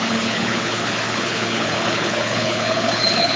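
Steady hum and rush of a subway station as an R160A-2 train pulls out into the tunnel. A faint whine rises about halfway through, and a short high whistle sounds about three seconds in.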